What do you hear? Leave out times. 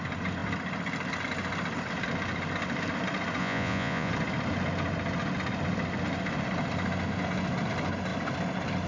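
Kubota DC70 combine harvester running steadily while cutting and threshing rice: a constant diesel engine drone under the broad whir of the header and threshing machinery.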